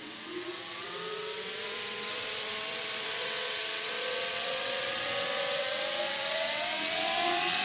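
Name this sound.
electric toothbrush motor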